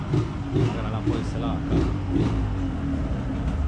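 A 1997 Yamaha DT200's two-stroke single-cylinder engine running and being revved in quick, repeated throttle blips, then settling to a steadier note near the end.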